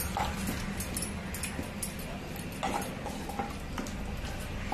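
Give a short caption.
Wooden spatula stirring cauliflower curry in a nonstick pan, making irregular knocks and scrapes against the pan.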